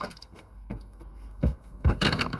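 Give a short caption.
Scattered clicks and knocks of toy trains and track pieces being handled.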